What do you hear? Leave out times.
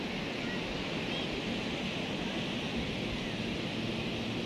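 Ocean surf breaking on the beach, a steady rush of high waves, with wind buffeting the microphone.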